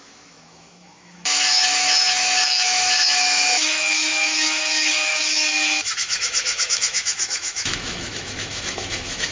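Hand-rubbing the dagger's steel blade with abrasive paper. About one and a half seconds in, a loud rub starts with a steady ringing squeal whose pitch shifts once. It turns into quick back-and-forth strokes, about eight a second, then fades to a softer scratchy rub.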